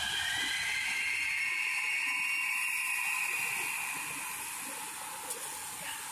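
São Paulo Metro Line 5-Lilac train moving along the platform: its electric drive whines, the whine rising in pitch over a steady hiss, and the sound fades toward the end.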